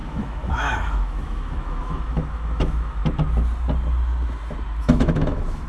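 Scattered clicks and knocks of a hand moving over handles and fittings inside a Bobcat skid-steer's cab, over a low handling rumble on the microphone, with a scrape about a second in and a quick cluster of clicks a little after five seconds.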